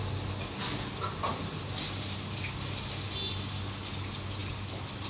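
Busy coffee-shop background: a steady low hum with scattered clinks and clatter, the sharpest a little under one and a half seconds in.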